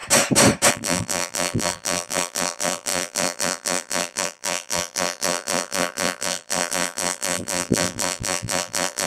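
Hammer rapidly striking a hand-held steel tool set against a forged steel dragon head held in a vise, steel on steel at about four to five even blows a second, each with a short metallic ring. The blows stop abruptly near the end.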